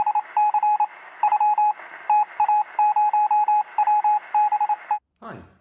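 Morse-code-style signal: a single loud beep keyed on and off in short and long pulses over a radio-like hiss. It stops shortly before the end.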